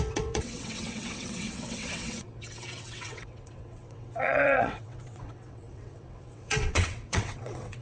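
Rinsed rice and water poured into a pot, then a brief pitched vocal cry about halfway through, and two sharp knocks a half-second apart about six and a half seconds in, over a low steady hum.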